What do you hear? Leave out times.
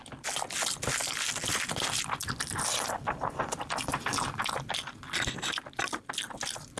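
Close-miked mouth sounds of eating spicy mutton on the bone and biryani rice by hand: wet chewing, with dense rapid clicks and smacks.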